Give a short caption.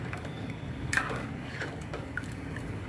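Steel spoon stirring thin tomato gravy in an aluminium pot, clinking and scraping against the pot's sides now and then.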